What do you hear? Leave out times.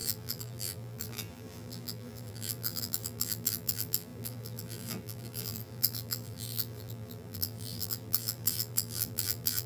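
Carrots being cut with a knife on a cutting board, played at double speed: a dense, irregular run of light clicks and scrapes with a few harder knocks, over a steady low hum.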